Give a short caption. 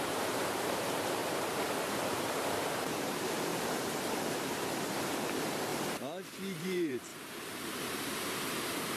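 Mountain stream rushing down a cascade of small waterfalls over rock slabs, a steady, loud rush of water.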